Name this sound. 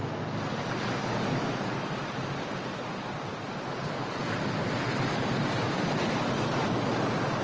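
ocean waves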